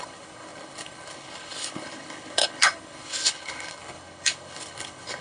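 Sharp metallic clicks and knocks from handling steel test-machine parts: a quick pair about two seconds in, another about four seconds in and one near the end, over a faint steady hum.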